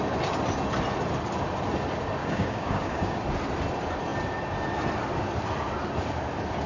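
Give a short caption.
CN freight train of tank cars and covered hoppers rolling past: steady rumble and clatter of steel wheels over the rails.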